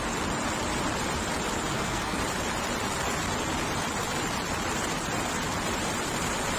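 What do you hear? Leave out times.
Single-cylinder motorcycle engine accelerating hard from a launch. Its pitch rises and falls at two quick gear shifts.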